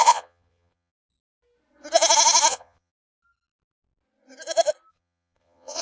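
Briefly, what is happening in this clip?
Goat bleating in four short calls.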